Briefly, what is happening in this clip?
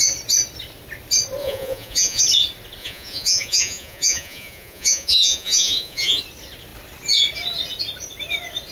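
Birds calling.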